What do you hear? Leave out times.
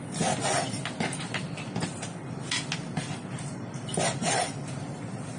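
Chinese cleaver cutting beef short ribs apart along the bone on a wooden cutting board: irregular knocks of the blade against the board.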